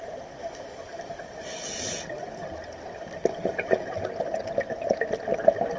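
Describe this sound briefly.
Scuba diver breathing through a regulator underwater: short hissing inhalations, and between them two long rushes of exhaled bubbles, with a steady hum underneath.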